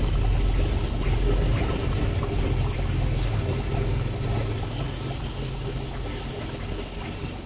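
Water trickling steadily in a guppy aquarium over a low hum, with a few faint ticks, easing slowly in level.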